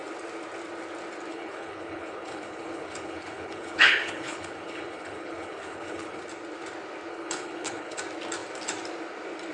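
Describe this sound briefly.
Wire whisk clinking and scraping against a glass bowl while beating pancake batter.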